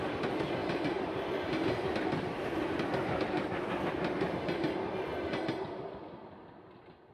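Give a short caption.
Red suburban electric multiple unit (elektrichka) passing close by.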